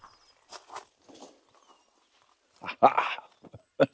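A few footsteps crunching on gravel, the loudest near the end, with faint bird chirps behind them.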